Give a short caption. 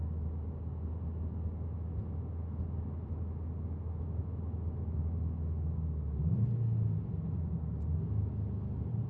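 Subaru WRX STI's turbocharged flat-four engine with an AEM cold air intake, running steadily.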